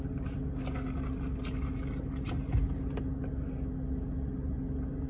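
Steady low hum of a parked car running, heard from inside the cabin. There is a single soft thump about three seconds in.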